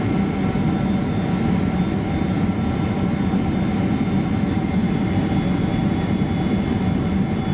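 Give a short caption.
Steady cabin noise of a Boeing 767-300 jet airliner on approach to landing: a low roar of jet engines and airflow with several thin whining tones held over it, the higher tones shifting slightly now and then.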